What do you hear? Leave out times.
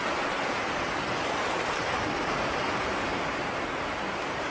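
Shallow stream running over rocks: a steady rushing of water.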